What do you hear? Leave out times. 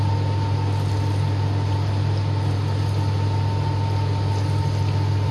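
Koryo countertop dishwasher running its wash cycle: the pump motor's steady low hum with a thin steady whine above it, and water spraying against the dishes and the glass door.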